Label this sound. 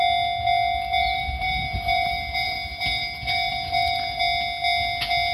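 level crossing, train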